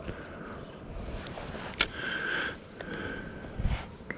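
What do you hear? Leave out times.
Spinning reel being cranked in two short whirring spurts while a fish is reeled toward the kayak.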